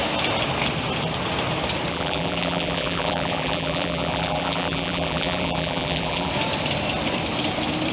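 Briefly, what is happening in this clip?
Loud, steady street din of motorcycle engines running and passing, with crowd voices mixed in.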